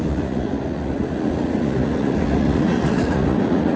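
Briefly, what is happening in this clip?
A long string of autorack freight cars rolling past close by, a steady rumble of steel wheels on the rails that swells and eases as the cars go by.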